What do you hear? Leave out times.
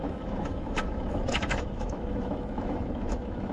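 Bicycle riding ambience: a steady rumble of tyres on pavement with wind on the microphone.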